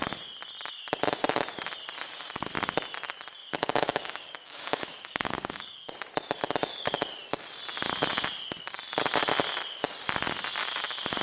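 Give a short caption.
Fireworks display.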